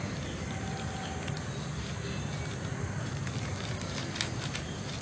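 Steady outdoor background noise with a thin, high, constant insect-like drone, and one sharp small click about four and a half seconds in.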